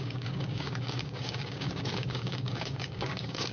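Loopdeloom's white plastic loom pegs clicking and clacking against each other as a handful is slid out of a rustling clear plastic bag, with a few sharper clacks about three seconds in.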